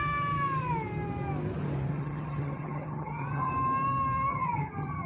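A cat caterwauling: two long, drawn-out yowls. The first falls in pitch as it ends. The second starts about two and a half seconds in and slides down as it fades.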